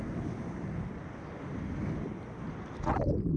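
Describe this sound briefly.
Action camera riding through breaking whitewater: wind buffeting the microphone over the rush of churning surf.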